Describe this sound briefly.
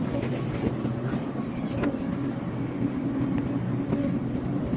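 Hydraulic excavator's diesel engine running steadily, with scattered clanks and knocks throughout.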